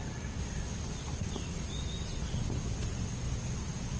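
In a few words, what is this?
rooster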